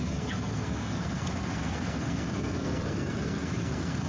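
Steady low rumble of outdoor background noise, with a faint short high chirp about half a second in.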